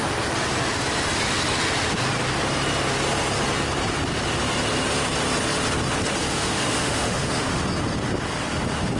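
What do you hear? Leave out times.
Steady noise of riding a motorbike through city traffic: the bike's engine running under a continuous rush of road and air noise, with car traffic around it.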